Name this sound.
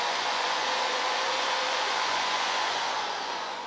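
power tool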